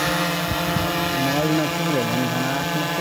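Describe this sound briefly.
Quadcopter drone hovering overhead, its motors and propellers giving a steady, many-toned hum.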